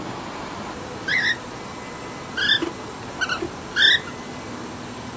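Cockatiel chirping: four short chirps, the first about a second in and the last just past four seconds.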